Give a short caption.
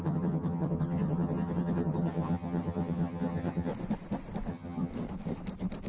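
Long fingernails scratching fast and hard on a microphone's foam sponge cover, heard right at the capsule as dense, rapid scratching with a strong low rumble.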